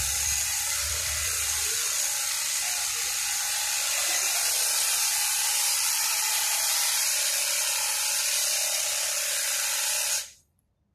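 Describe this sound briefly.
Makita hedge trimmer running steadily, its reciprocating blades whirring as they cut through a leafy shrub.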